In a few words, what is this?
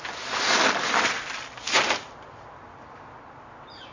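sack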